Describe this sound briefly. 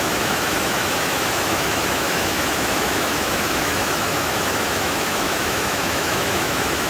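Shequaga Falls, a tall waterfall partly encased in ice, pouring down its rock face: a steady, unbroken rush of falling water.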